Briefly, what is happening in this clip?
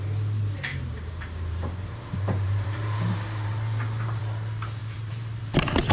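A low hum that shifts between a few pitches.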